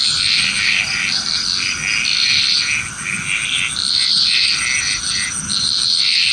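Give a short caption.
Chorus of many frogs calling over one another in uneven bouts with brief lulls between them.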